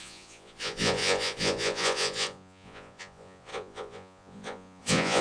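Metal clattering and clanking as a galvanized metal trash can and a propane burner are handled and set down on gravel. It comes in two bursts, one about half a second in and a shorter one near the end, with a few single knocks between them.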